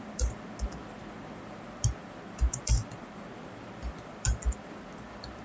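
Computer keyboard keys pressed one at a time: a dozen or so light, separate clicks at uneven intervals, with short pauses between them.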